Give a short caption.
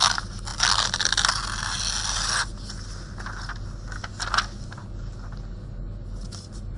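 A sheet of printer paper being torn by hand around a printed quote.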